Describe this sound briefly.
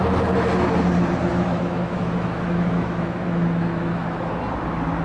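Road traffic noise: vehicle engines running and passing.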